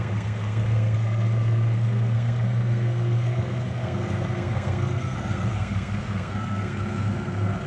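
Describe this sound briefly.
Wells F-16-1 hydraulic band saw running with its blade turning and no cut under way: a steady hum from the 5 hp blade motor and gear drive.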